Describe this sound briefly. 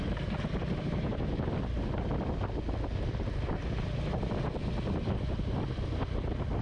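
A KTM 390 Adventure's single-cylinder engine running as the motorcycle rides along, mixed with wind rushing over the microphone. It is loud and steady throughout.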